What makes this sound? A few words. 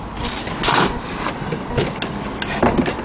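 wooden clock case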